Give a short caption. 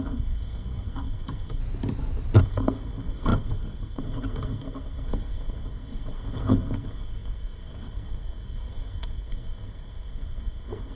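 Lego Technic plastic parts clicking and rattling in the hands while the engine model is handled.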